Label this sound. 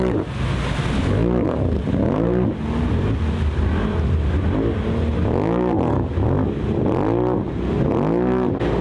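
ATV engine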